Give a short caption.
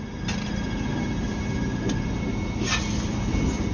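A train's engine running with a steady low hum, with a few clicks and knocks.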